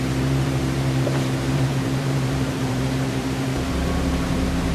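A low, steady drone from the TV episode's soundtrack, its lowest notes changing about three and a half seconds in.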